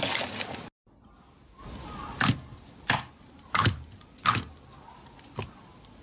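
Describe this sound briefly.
Hands pressing and kneading a thick, air-filled fluffy slime, giving a dense run of crackling, popping and squelching as the trapped air escapes.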